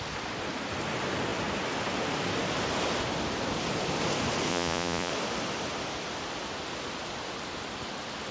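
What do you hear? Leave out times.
Small ocean waves breaking and washing up on a sandy beach.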